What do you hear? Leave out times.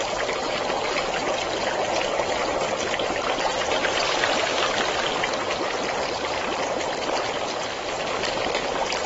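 Water running and trickling steadily, as in a bath ambience.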